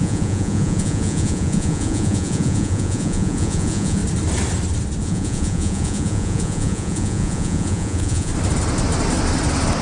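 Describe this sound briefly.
Inside the cabin of a Boeing 777-200ER landing.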